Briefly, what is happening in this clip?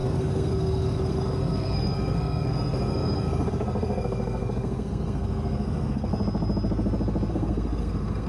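Robinson R66 Turbine helicopter heard from inside the cabin: its Rolls-Royce RR300 turboshaft engine whines steadily over the heavy beat of the rotors as it comes in to land.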